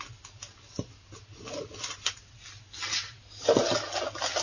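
Scattered light clicks and taps of small items being handled, then a small plastic baggie rustling and crinkling from about two and a half seconds in, growing louder near the end.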